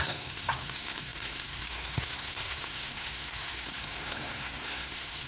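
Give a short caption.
Shrimp frying in butter in a nonstick frying pan, sizzling steadily while a wooden spatula stirs them with frequent light clacks against the pan.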